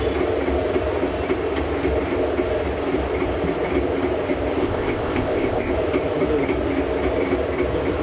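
Motor-driven rotating sugar-coating pan turning steadily, a continuous rumbling drone with the rustle of elaichi dana sugar candies tumbling inside and a faint regular ticking.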